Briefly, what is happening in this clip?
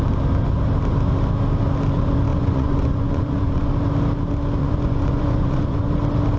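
BMW E34's V12 engine under full throttle at high revs, heard from inside the cabin, pulling toward top speed.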